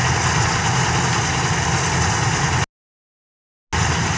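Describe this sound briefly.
Kartar 4000 combine harvester's engine and threshing gear running steadily while harvesting wheat.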